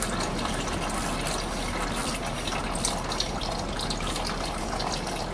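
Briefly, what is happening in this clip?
Engine oil pouring in a steady stream from the open sump drain hole into a drain pan. A few sharp clicks come from the cap-type oil filter wrench and ratchet being worked on the filter housing.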